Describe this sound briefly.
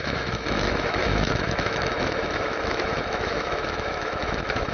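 Motorcycle engine running steadily at highway speed.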